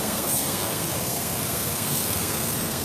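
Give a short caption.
Compressed-air gravity-feed spray gun hissing steadily as it sprays coating onto a car body. The hiss thins out briefly a few times, at the breaks between passes.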